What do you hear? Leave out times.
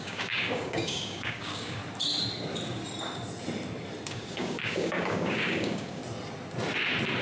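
Pool balls clicking: the cue striking the cue ball and balls knocking together on a nine-ball table, with more scattered ball clicks and faint voices in the background.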